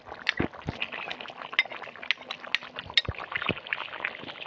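Metal spatula clinking and scraping against a glass bowl as cumin-and-chilli paste is scraped into a boiling curry, then knocking in the karahi as it stirs, over the steady bubbling of the curry. The clicks come irregularly, several a second.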